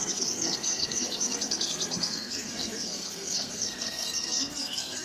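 Many white-eyes (pleci) singing at once: a dense, continuous chorus of rapid, high overlapping twitters.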